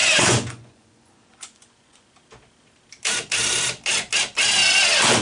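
Cordless drill driving screws through galvanized sheet-metal flashing into the wooden floor. There is one run of the motor at the start, then a few short pulses and a longer run near the end, each run dropping in pitch as the screw seats.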